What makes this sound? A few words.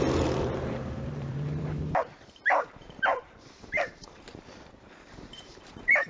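beagle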